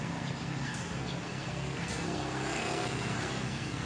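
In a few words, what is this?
ambient noise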